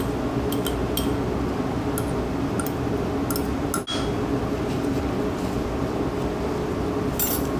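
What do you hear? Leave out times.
Metal spatula clinking and scraping against a small glass beaker as tomato paste is scooped out.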